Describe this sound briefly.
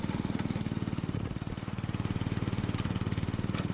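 Homemade garden tractor's small engine running steadily under load through a homemade muffler, with the crunching and scraping of a drag tine ripping up packed snow.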